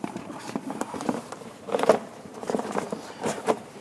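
Fabric dust cover being pulled and fitted over a plasma cutter: irregular rustling and soft handling knocks, loudest about two seconds in and again near the end.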